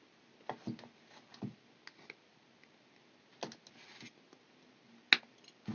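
Scattered small clicks and taps of metal jewellery pliers and thin craft wire being handled while wire is bent into shape, irregular and spaced apart, with one sharper click about four and a half seconds in.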